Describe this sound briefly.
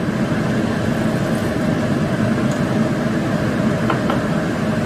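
Stir-frying in a wok: food sizzling, with a spatula stirring and scraping against the pan, over a steady low hum.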